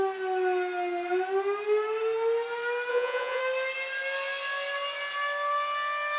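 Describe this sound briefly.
Single-phase Federal Signal Model 7B warning siren sounding a wail, its pitch sliding slowly down, up, down and up again.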